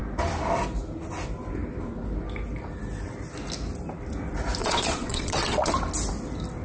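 Water splashing and dripping as a hand stirs through a shallow plastic tub of fish, with a cluster of louder splashes about four and a half to six and a half seconds in.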